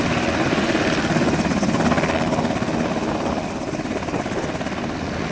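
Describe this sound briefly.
Sikorsky HH-60 Pave Hawk helicopter running on the ground, its rotor blades chopping steadily over its twin turboshaft engines.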